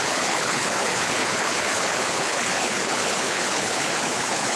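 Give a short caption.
Mountain creek water rushing steadily over boulders and cobbles: a constant, even hiss of tumbling water.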